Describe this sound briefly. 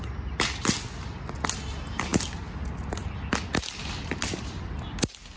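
Long handled whips being cracked by several people: about a dozen sharp, loud cracks at irregular intervals, some coming in quick pairs, over a steady low background rumble.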